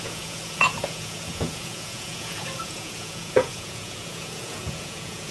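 Sliced mushrooms and minced garlic sizzling steadily in hot sesame oil in a cast-iron skillet, with a few light clicks.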